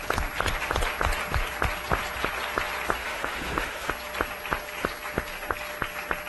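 Audience applauding. It starts suddenly, holds steady, then thins to a few scattered claps and stops shortly before the end.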